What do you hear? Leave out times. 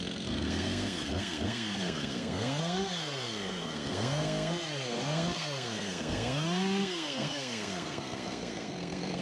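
Two-stroke chainsaw limbing a felled red pine.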